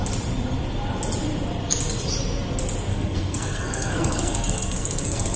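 Computer mouse clicking several times, with a run of rapid scroll-wheel ticks about three and a half seconds in that lasts roughly two seconds; a low steady hum underneath.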